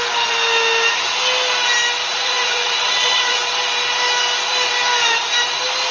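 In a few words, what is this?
router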